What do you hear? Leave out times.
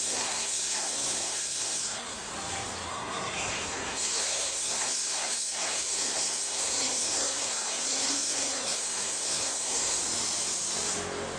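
Compressed-air spray gun hissing steadily as black paint is sprayed onto chassis parts.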